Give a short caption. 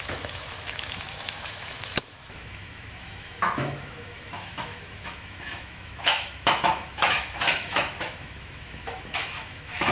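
Food frying in oil in a wok, a steady sizzle.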